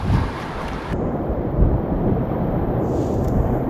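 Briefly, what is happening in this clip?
Surf washing up the shore with wind buffeting the microphone in low rumbling gusts.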